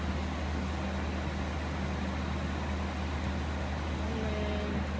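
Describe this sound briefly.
Steady, loud engine and road noise of a moving vehicle, an even rumble that does not change.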